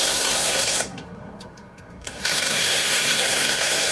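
Cordless drill spinning a socket to run in the bolts of a Land Rover's front shock absorber turret, in two runs: a short one of about a second at the start and a longer one of about two seconds near the end.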